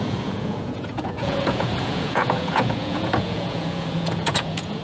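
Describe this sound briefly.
Old wooden soffit being pulled away from the eave by hand.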